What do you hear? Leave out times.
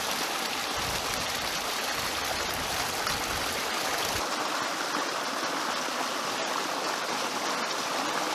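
Water gushing in a strong, steady stream from an outlet and splashing into a stone tank.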